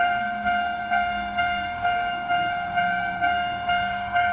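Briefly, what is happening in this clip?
Japanese level-crossing warning bell ringing in an even, repeating ding-ding.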